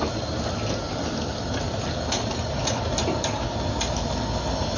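G scale model steam train running on its track: steady low rumble of motor and wheels, with a handful of sharp clicks from a little after two seconds in.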